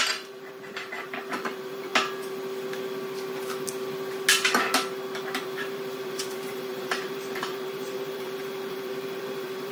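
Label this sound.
boring bar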